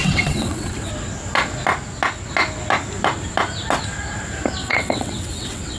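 Horse hooves clopping on hard ground: a run of about eight sharp, evenly spaced knocks, about three a second, then a short pause and two more close together.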